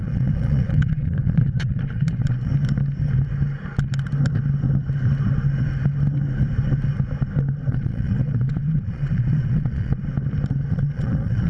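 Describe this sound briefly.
Mountain bike descending a rough dirt singletrack: a loud, steady low rumble with frequent sharp clicks and knocks from the bike rattling over rocks and ruts.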